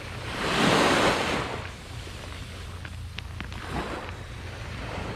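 Small waves breaking on a sandy shore: one wash of surf swells and fades about half a second in, another near the end. Underneath is a steady low rumble of wind on the microphone.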